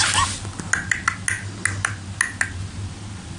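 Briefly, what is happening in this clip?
Quick wet mouth smacks and clicks.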